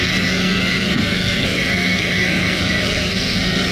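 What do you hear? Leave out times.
Electric hair clippers buzzing steadily.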